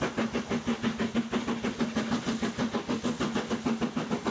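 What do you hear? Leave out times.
BR Standard Class 9F steam locomotive running past under steam with a train of coaches.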